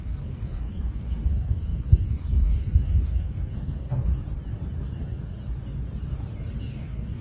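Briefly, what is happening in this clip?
Evening outdoor ambience: a steady high-pitched insect drone over a low rumble.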